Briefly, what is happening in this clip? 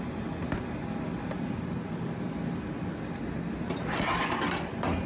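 Dishes handled on a glass-top stove.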